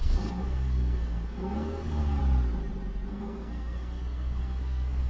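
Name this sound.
engine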